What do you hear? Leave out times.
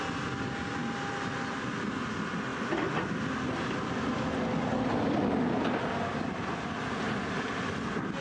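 Tracked hydraulic excavators working a demolition site: the Volvo EC240B NLC with demolition shears runs steadily, its diesel and hydraulics under load, with rattling and a few thin squeals.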